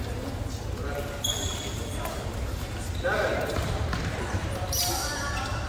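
Voices echoing in a school gymnasium over a steady low hum, with a couple of short high squeaks, one near the middle and one near the end.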